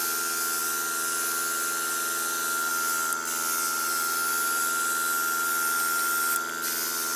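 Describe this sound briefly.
Airbrush spraying thinned metallic silver paint: a steady hiss of air and paint over a constant hum.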